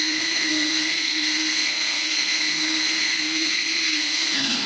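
Handheld electric belt sander running steadily on a pine board, with a high whine, taking the planer marks off the wood with a coarse belt. Near the end it is switched off, and its pitch falls as it winds down.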